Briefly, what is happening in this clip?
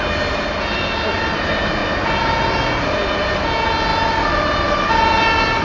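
Two-tone sirens (German Martinshorn) of several fire engines, each switching between a high and a low note, sounding together out of step.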